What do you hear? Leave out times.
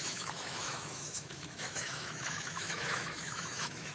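Hands crumbling clumps of sand-cement mix, the grit and fine gravel pouring and trickling down into a shallow puddle. It makes a continuous gritty hiss full of small crackles that swells and eases as each handful breaks up.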